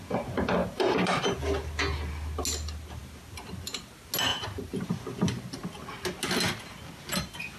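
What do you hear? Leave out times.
Irregular clicks and small metal clinks of a hand wrench working on brake-line fittings at the firewall.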